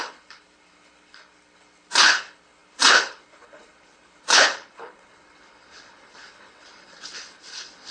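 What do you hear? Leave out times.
Proto Matrix Rail 2011 paintball marker, fitted with a 360 QEV and running on high-pressure air, firing reballs: four sharp shots.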